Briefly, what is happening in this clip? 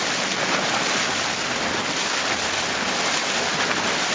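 Wind buffeting the microphone and water rushing past a motorboat under way, cut into several short stretches.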